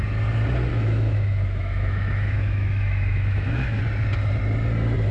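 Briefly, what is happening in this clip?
Polaris RZR side-by-side's engine running while driving, revving up and down several times with steadier stretches in between.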